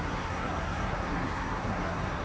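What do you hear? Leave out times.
Steady road-traffic noise with a constant low hum from heavy truck engines.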